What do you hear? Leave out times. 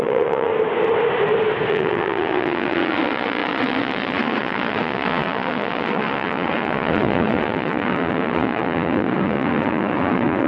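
Military jet aircraft flying over: a steady jet noise.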